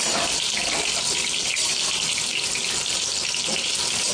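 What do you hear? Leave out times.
Steady sizzling hiss of pancit (noodles, cabbage and carrots) stir-frying in a wok as it is tossed.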